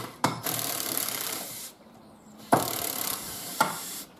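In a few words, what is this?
hammer and drill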